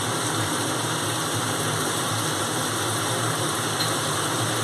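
Vegetables frying in oil in an aluminium kadai, a steady, even sizzle.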